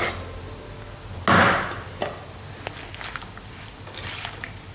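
A single sharp knock about one and a half seconds in, fading over about half a second, then a few faint light clicks.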